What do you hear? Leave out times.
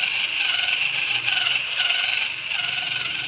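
Small RC crawler's electric motor and gearbox whining, the pitch wavering up and down as the throttle changes, over a steady high-pitched hiss.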